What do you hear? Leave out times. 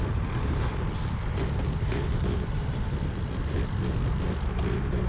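Wind rumbling over the camera microphone and tyre noise as a road bike rolls over pavement, with scattered knocks and clicks from bumps in the surface.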